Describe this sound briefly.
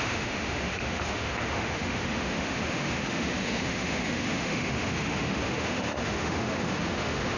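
Footsteps in traction spikes on ice and rock.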